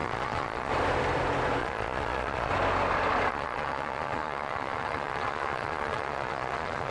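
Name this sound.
lorry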